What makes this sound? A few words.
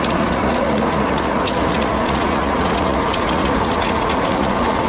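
oil expeller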